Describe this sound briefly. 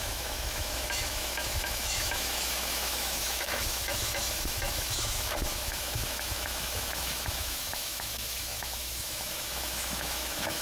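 High-output gas wok burner running with a steady hiss and low rumble while noodles sizzle in the wok, with repeated clinks and scrapes of a metal ladle and spatula against the pan.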